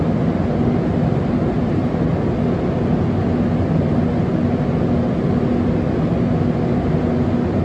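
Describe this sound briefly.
Steady mechanical drone with a low hum.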